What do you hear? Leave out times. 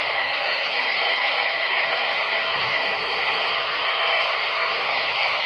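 Gauge 0 model locomotive running along the track.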